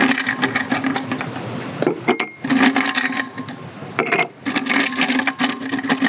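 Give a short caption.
Ice cubes clinking into a glass, a string of sharp clinks, some of them ringing.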